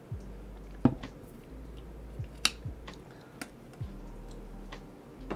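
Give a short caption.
A drinking cup being handled and set down on a wooden table: scattered light knocks and clicks.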